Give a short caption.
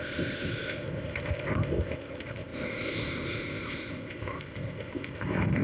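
Underwater sound of scuba breathing.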